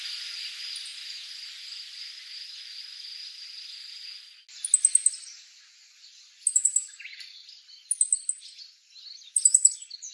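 Meadow bunting giving short, very high call notes in quick clusters of a few chirps, five clusters spaced a second or two apart over the second half. Before them a steady high whine over hiss runs for about five seconds and cuts off abruptly.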